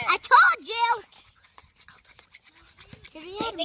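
A child's high voice making wordless sounds that slide up and down in pitch, in two short stretches with a quieter gap between.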